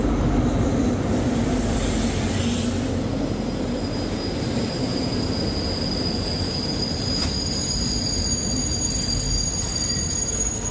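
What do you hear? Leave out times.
Diesel-hauled passenger train running into a station platform.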